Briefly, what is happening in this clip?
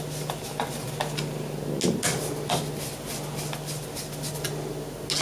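Phillips screwdriver tightening screws into a 3D-printed plastic clamp.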